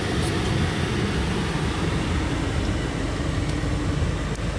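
Mercedes-Benz Actros 1845 tractor truck's straight-six diesel running steadily, heard inside the cab: a low, even engine rumble with road noise from driving.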